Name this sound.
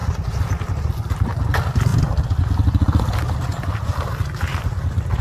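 motorcycle engine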